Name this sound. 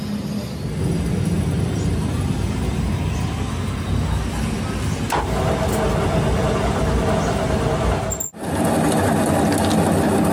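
lathe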